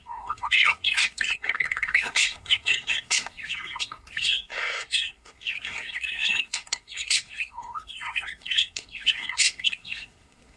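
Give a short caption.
Male budgerigar warbling: a long, busy run of chirps, chatter and clicks.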